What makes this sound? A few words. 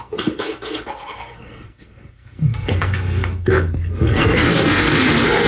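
running water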